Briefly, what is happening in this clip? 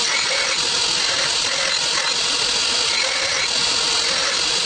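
Belt grinder running while a steel knife blade is ground freehand against the belt.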